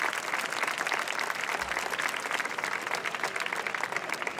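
Crowd applauding.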